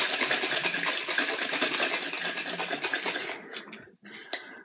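A bottle of Avon oil-infused micellar water being shaken hard, the liquid inside sloshing in a fast, continuous rattle to mix the oil and water layers. It stops about three and a half seconds in, followed by a few light clicks.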